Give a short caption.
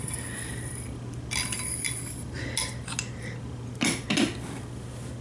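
Wooden toy train cars being handled on a marble slab.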